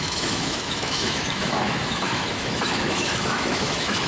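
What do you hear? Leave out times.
Coaches of an arriving passenger train rolling past on the track, their wheels clacking in a steady run of clicks over the rail joints.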